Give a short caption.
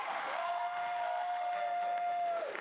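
Volleyball being played in a large gymnasium: repeated sharp hits and bounces of the ball, echoing, with players and spectators calling and shouting throughout.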